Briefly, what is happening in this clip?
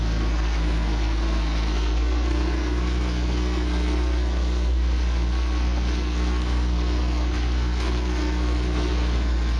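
Small outboard motor running steadily at low speed.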